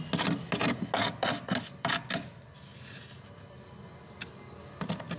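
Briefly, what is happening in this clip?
Fingernails scraping and crunching soft white freezer frost: two runs of quick, sharp scrapes.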